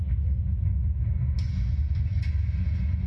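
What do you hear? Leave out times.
Loud, steady low rumble of heavy bass from an arena sound system.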